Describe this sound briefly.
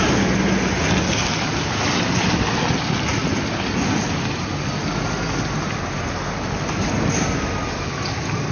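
Heavy truck's diesel engine running at low speed while maneuvering a double flatbed trailer rig, its pitch rising and falling.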